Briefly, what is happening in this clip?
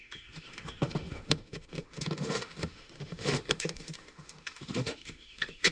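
Irregular thunks, knocks and metallic clanks of an old stapled-on metal gutter being worked loose and pulled off a mobile home's roof edge.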